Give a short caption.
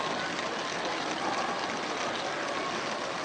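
Steady rolling rattle of a Lego train's wheels and motor on plastic track, heard from on board, with the murmur of a crowded hall behind it.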